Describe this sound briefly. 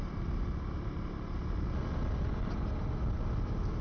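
Husqvarna Svartpilen 401's single-cylinder engine running steadily while riding at road speed, under heavy wind noise on the microphone.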